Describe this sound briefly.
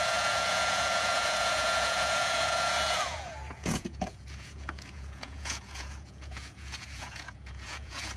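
Heat gun running with a steady fan whine and hiss.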